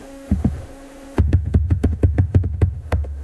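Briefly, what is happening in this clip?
Typing on a computer keyboard.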